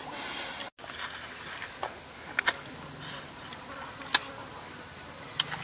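Steady high-pitched insect chirring from the surrounding forest, with a few sharp clicks over it; the sound cuts out completely for a moment about a second in.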